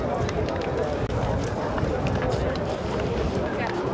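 Indistinct chatter of many voices out on the field, with scattered short slaps and claps of hands as players shake hands.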